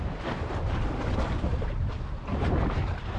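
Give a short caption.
Wind buffeting the microphone in a continuous low rumble, with sea water surging and splashing among the concrete breakwater blocks.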